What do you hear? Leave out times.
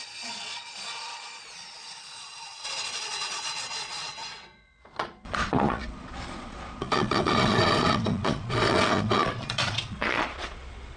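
Table saw spinning up with a rising whine.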